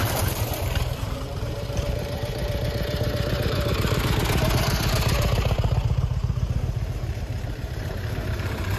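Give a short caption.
Engines of vintage sports cars running as the cars drive one after another up a gravel track past the microphone.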